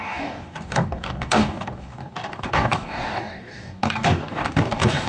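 Clear plastic packaging tray crinkling and clicking as a toy figure is handled and worked free, with a string of sharp clicks and knocks.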